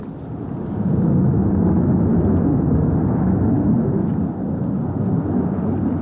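Distant jet aircraft passing, a low rumbling roar that swells about a second in and slowly fades.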